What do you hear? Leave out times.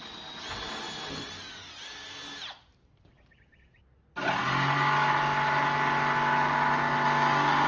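Corded jigsaw cutting a wooden board: a short run.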